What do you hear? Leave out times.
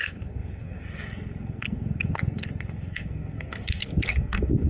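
Wet squishing slime and crinkling thin plastic as a rubber squeeze toy is pressed down into slime in a clear plastic tray to suck it up.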